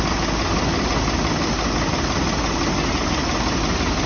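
Steady engine noise with a low rumble, unchanging throughout.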